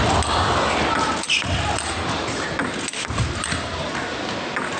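Table tennis rally: the ball clicking sharply off bats and table in quick, irregular succession.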